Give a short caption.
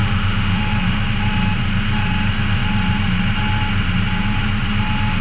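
Heavy engine idling steadily.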